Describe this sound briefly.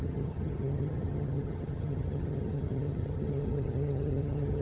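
Airliner cabin noise on descent: a steady low rumble of the jet engines and rushing air.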